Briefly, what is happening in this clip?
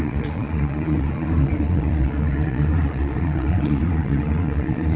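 Steady low rumble of a jet airliner's engines and airflow as heard inside the passenger cabin in flight.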